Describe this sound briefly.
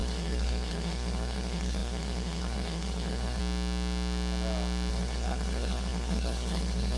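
Loud, steady 60 Hz mains hum with a buzzy stack of overtones. It is induced into the recording by the AC adapter powering the camera, a grounding fault in the recording. Faint wavering sounds come and go beneath the hum.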